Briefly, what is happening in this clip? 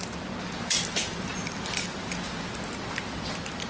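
A chicken egg being tapped against a bowl and its shell cracked open: a few sharp knocks.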